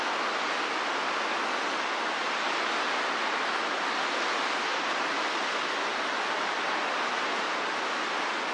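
Ocean surf breaking on a beach, heard as a steady, unbroken wash of noise with no single wave crash standing out.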